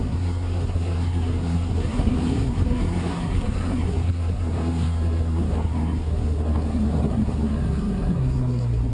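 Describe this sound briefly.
Audi B5 S4's twin-turbo V6 heard from inside the cabin while lapping a race track, the engine note repeatedly rising under acceleration and falling as the car slows, over steady road and tyre noise.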